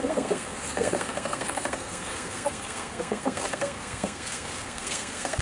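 Chickens clucking softly in scattered short, quiet notes, with faint clicks and rustling from pecking in the grass.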